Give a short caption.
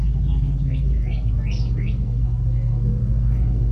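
Small birds chirping: many short, quick sweeping calls, scattered irregularly, over a low steady hum.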